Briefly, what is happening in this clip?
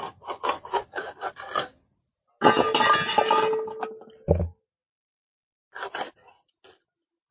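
A catla fish being cut into steaks on a boti blade: a run of quick crunching, scraping strokes as the blade goes through scales and bone.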